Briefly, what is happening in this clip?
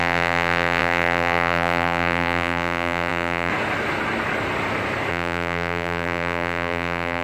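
Steady outdoor urban background noise.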